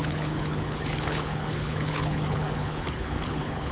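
Steady low background hum with faint handling clicks and crinkles as a sandwich is picked over.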